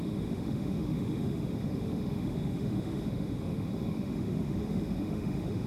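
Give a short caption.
Steady rumble of an airliner's engines and airflow heard inside the passenger cabin during the descent to landing, with faint steady high tones above it.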